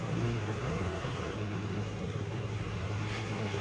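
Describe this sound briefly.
Truck engine running steadily while driving, with continuous road noise.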